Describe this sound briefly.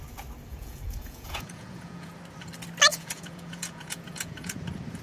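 Hydraulic floor jack being worked under a camper trailer's axle.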